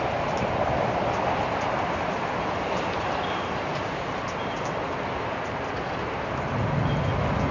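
Steady monsoon rain falling, an even hiss with scattered small ticks of drops striking nearby surfaces.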